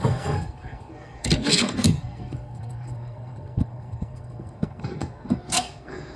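A metal screw hook being twisted into a wooden ceiling joist, turned by a screwdriver through its eye: short scraping bursts as the thread bites into the wood, the loudest about one and a half seconds in, then scattered clicks and light scrapes.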